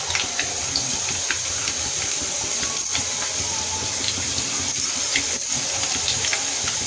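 Samosas deep-frying in well-heated oil in a kadhai: a steady sizzle full of small crackles, with a few louder pops about two and a half and four and a half seconds in.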